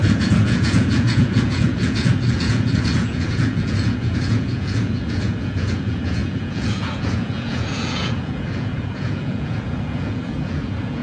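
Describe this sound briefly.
Freight train rolling past, its wheels clicking rhythmically over the rail joints above a steady rumble, the sound slowly fading as the train moves away.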